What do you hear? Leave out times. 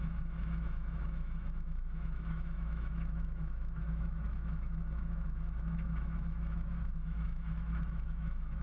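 A 4x4's engine running steadily as it drives through snow, heard close up from the hood: an unchanging deep drone with no revving.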